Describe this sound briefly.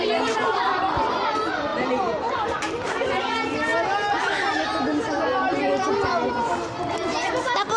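Many children talking and calling out over one another: a steady, overlapping group chatter of kids' voices with no single speaker clear.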